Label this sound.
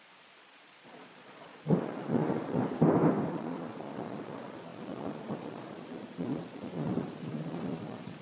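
thunder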